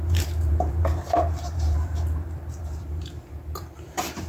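Plastic funnel and oil bottle being handled at a push mower's oil fill: scattered light clicks and rustles, with one sharp knock about a second in, over a low steady hum.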